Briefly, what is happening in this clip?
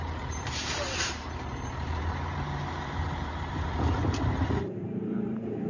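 Garbage truck's diesel engine running with a steady low rumble.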